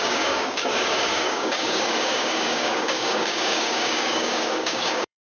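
Loud steady rushing noise, like a spray or a running machine, that cuts off suddenly about five seconds in.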